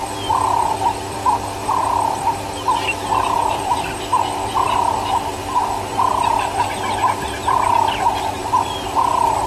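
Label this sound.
animal call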